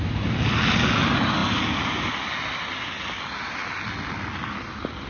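A car passing on a slushy, snow-covered road: the hiss of tyres through wet snow swells about half a second in and slowly fades away, over a low rumble.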